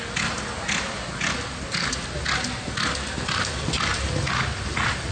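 A reining horse's hooves striking the arena dirt at a lope, an even beat of about two strides a second that grows louder toward the middle as the horse passes close.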